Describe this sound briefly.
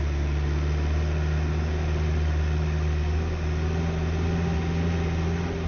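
A 4WD vehicle's engine running under load as it drives along a rough dirt track.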